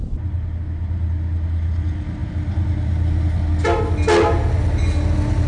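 Union Pacific diesel locomotives rumbling steadily as they pass, with two short horn blasts close together about three and a half seconds in.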